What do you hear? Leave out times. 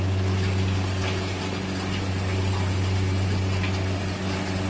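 Commercial bird's eye chili cleaning machine, with its screening and air-separation sections, running.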